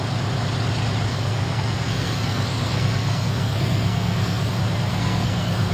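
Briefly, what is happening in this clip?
Diesel locomotive engines of an approaching freight train, heard from a distance as a steady low drone that slowly grows louder.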